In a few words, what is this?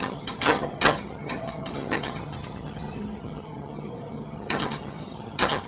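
spoon scraping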